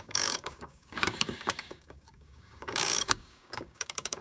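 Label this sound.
ratchet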